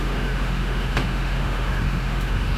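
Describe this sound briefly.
A motor vehicle engine idling steadily, a low even hum. Two sharp knocks cut through it.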